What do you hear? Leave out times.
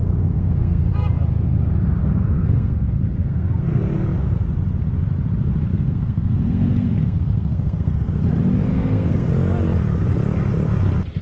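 A Yamaha Mio scooter's engine runs with wind rushing on the helmet microphone while riding at speed.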